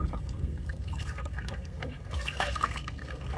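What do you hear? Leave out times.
Muddy pond water sloshing and trickling around a person wading and working a plastic bottle trap, with water pouring and dribbling.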